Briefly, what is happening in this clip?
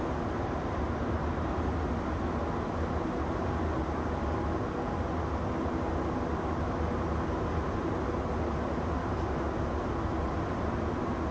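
Interior running noise of a rubber-tyred Montreal Metro Azur (MPM-10) train at speed in the tunnel. A steady rumble of the tyres and wheels on the track runs under the hum and whine of the traction motors, holding at an even level with no braking or stops.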